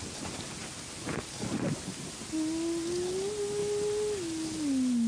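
A couple of short handling knocks, then a woman humming for about three seconds: a single drawn-out tone that steps up, holds, and slides down at the end.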